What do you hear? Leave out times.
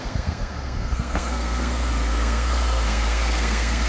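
Diesel engines of heavy Hino trucks labouring up a steep dirt hill.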